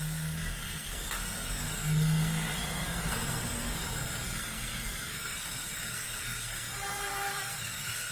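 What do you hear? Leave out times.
Small shrimp-shaped coaxial RC toy helicopter's electric motors and twin stacked rotors whirring in flight, a steady high whine that wavers a little as the throttle changes.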